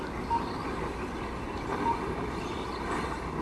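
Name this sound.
RC car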